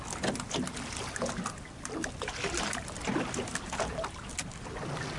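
Wind buffeting the microphone and water washing against a small aluminium boat's hull, with many short light clicks and taps throughout from handling the bait, knife and hook.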